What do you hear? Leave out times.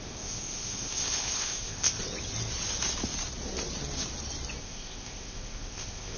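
Machete chopping and digging into soil around cassava roots.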